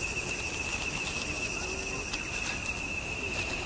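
Outdoor nature ambience: an insect trilling steadily at one high pitch over a low background hiss, with a few faint, soft low calls.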